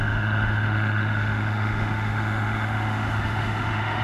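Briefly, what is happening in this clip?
Farm tractor's diesel engine running steadily as it drives through a flooded rice paddy on steel cage wheels.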